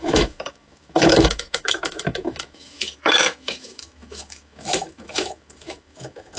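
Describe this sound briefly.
Irregular light clicks and clinks of small metal parts of an old valve radio being handled, a few louder knocks among them.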